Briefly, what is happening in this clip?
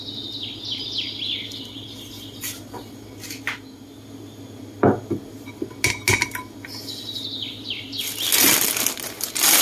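Raw potato slices being rinsed by hand in water in a glass bowl: splashing and scattered clicks of slices against the glass, over a faint steady hum.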